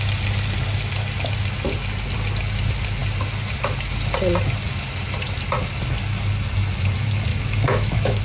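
Kebabs shallow-frying in a little oil in a pan: a steady sizzle with scattered small pops and spatters.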